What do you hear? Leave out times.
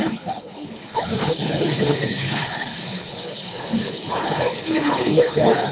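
A person's voice, faint and low.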